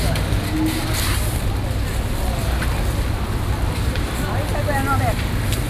成功國宅, Taipei City - Vendors
Vendors
Binaural recordings
Sony PCM D100+ Soundman OKM II
Taipei City, Taiwan, 17 July 2015